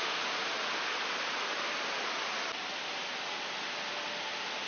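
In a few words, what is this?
water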